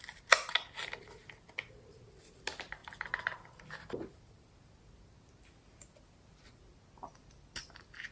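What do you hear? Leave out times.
Sharp clicks and knocks of hard toy-shaped containers being handled and set down.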